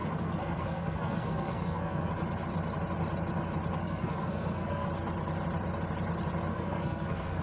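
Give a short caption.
Steady engine drone and road noise from inside a moving bus, with a steady whine running through it.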